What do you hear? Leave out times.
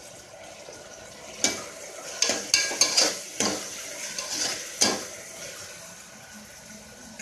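Chopped onions and green chillies sizzling in hot oil in an aluminium pressure cooker.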